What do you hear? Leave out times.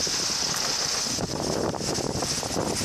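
Sailing yacht driving through a rough sea: a steady high hiss of wind and rushing water, with irregular splashes and knocks from the bow wave against the hull.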